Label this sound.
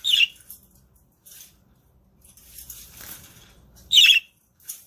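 budgerigar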